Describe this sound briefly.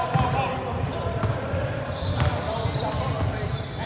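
Basketball game in play: a basketball bouncing on an indoor court with short, sharp knocks, and sneakers squeaking on the floor, over players' voices.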